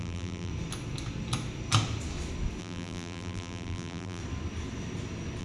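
Elevator hall call button pressed, then a steady low hum with several sharp clicks and one louder clunk about one and a half seconds in, typical of lift machinery answering the call.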